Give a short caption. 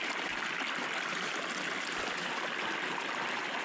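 Small mountain stream running steadily over a shallow riffle, an even rushing burble of water, with a few short sharp clicks now and then.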